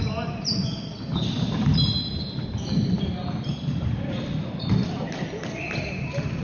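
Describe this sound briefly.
Basketball game in a large indoor hall: the ball bouncing on the hardwood court, with players' and onlookers' voices echoing around it.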